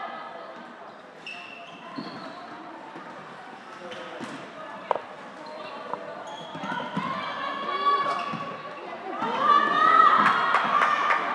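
Floorball being played in an echoing sports hall: sharp clacks of sticks striking the plastic ball, the loudest about five seconds in, under voices calling out across the court that grow louder near the end.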